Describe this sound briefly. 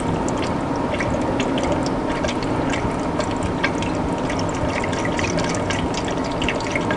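Antifreeze poured from a plastic gallon jug into the filler neck of a new aluminum radiator: a faint, steady trickle with small dripping ticks.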